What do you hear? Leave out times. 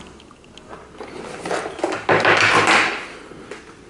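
Handling noise as a Super 8 camera is lifted out of its hard carrying case.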